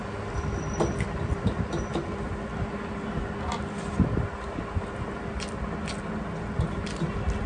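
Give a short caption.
Eating by hand: wet squishing as rice is mixed with jute-leaf curry on metal plates, with scattered light clicks of fingers against the plates and chewing.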